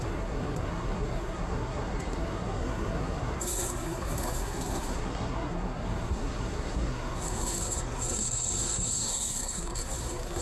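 A spinning reel buzzing in high-pitched spells while a fish is fought on the rod, about three and a half seconds in and again for several seconds from about seven and a half seconds in, over a steady low engine hum.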